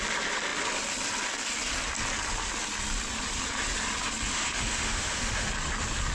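Mountain bike riding down a trail: tyres rolling over the ground, with steady wind noise on the microphone.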